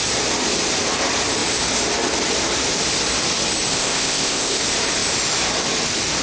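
Compressed-air paint spray gun, run at 45 to 50 PSI, spraying a water-based metallic coating: a steady, even hiss, with a faint high whistle that comes and goes.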